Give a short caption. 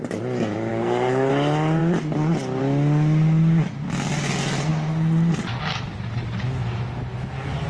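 Subaru Impreza rally car's flat-four engine driven hard on a tarmac stage, the pitch climbing through the gears and dropping at each shift.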